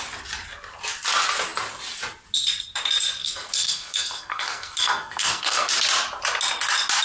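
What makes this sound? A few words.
plastic packaging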